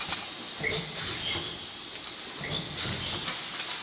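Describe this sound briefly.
Forge shop floor noise: a steady hiss and machinery rumble, with scattered metallic clinks and low knocks.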